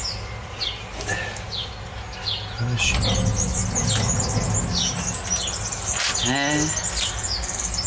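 Small birds chirping throughout, many short falling chirps, over a low steady rumble that grows louder about a third of the way in. About two-thirds through comes a sharp click followed by a short voice sound.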